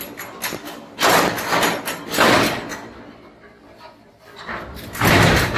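Sectional garage door that has come off its track being pushed and shifted by hand, its panels and hinges rattling and scraping in three loud surges, about a half, two, and five seconds in.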